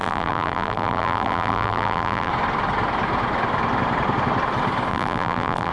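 Steady rushing noise of a motorcycle on the move: the engine running under wind over the microphone, even in loudness throughout.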